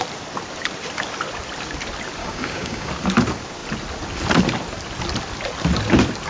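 Scattered clicks and knocks of a kayak spray skirt being pulled and pressed onto the cockpit rim, with a few sharper knocks on the hull, the loudest about four and a half seconds in.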